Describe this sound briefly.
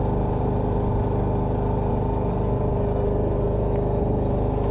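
A small engine running steadily at a constant speed on the fishing boat, its pitch and loudness unchanging.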